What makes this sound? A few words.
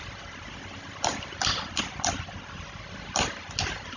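computer mouse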